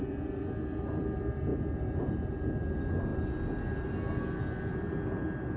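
A dark, steady low drone from a thriller trailer's soundtrack, with a faint high tone held above it.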